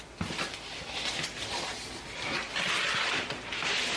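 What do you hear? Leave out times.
Unboxing handling noise: plastic wrapping crinkling and rustling, with knocks of packaging and items against a cardboard box and the floor.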